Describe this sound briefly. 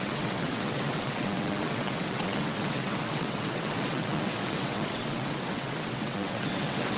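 Steady hiss with a low, even hum underneath and no other events: the background noise of the recording itself.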